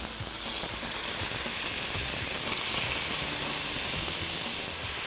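Chicken breast frying in hot oil in a pan: a steady sizzle that comes up at the start and holds.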